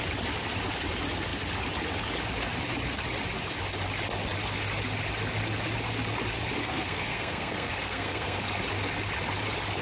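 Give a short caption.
Small stream running with a steady trickling rush of water.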